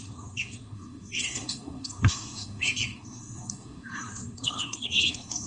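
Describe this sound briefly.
Ducklings peeping in short, high calls, with rustling and scuffling in the first part and several sharp clicks.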